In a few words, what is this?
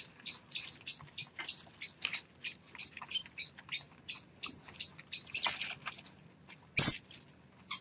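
parrotlet chick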